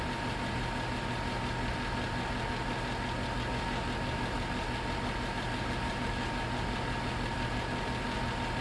heater blowing 02
I recorded a heater. Could work for any sort of fan though.
ventilation, fan, heating, noise, blow, blower, vent, conditioning, blowing, heater, humming, hum, wind, industrial, mechanical, ac, machine, air, air-conditioning, ventilator